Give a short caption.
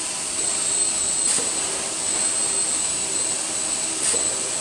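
Steady loud machinery noise of a car-body assembly line.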